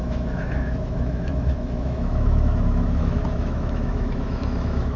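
Steady low rumble of background noise, with a few faint ticks and light rustles over it.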